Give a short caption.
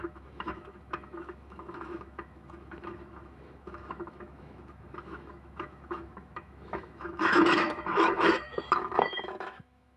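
Irregular rubbing and scraping with scattered small clicks from a hand moving right against the microphone, over a steady low hum.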